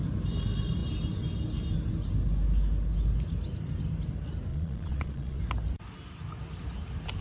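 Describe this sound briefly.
Birds calling and chirping outdoors, two runs of high calls with short chirps between, over a steady low background rumble, with a few light clicks.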